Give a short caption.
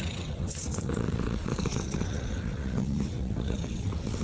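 Domestic cat purring steadily as it is petted.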